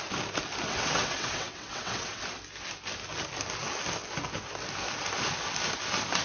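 A plastic bag crinkling and dry hay rustling as hay is tipped into a large plastic bag and mixed by hand. The sound is a steady run of small crackles that stops near the end.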